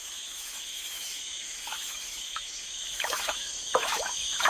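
Steady high-pitched insect chorus of the rainforest, with a handful of small wet splashes and slaps in the second half as a fish slithers over mud into shallow water.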